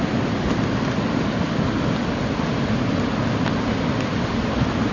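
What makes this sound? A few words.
creek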